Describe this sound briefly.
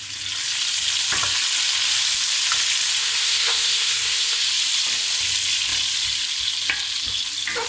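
Freshly added sliced onions sizzling in hot oil in a stainless steel pot as they start to fry, stirred with a wooden spoon.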